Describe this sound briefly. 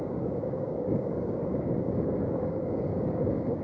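Wind buffeting a webcam's outdoor microphone: a loud, steady low rumble that swells and eases.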